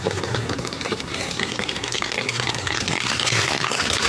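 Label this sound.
frying oil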